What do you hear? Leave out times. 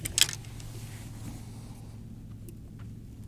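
Steady low hum of an electric bow-mount trolling motor holding the boat in place.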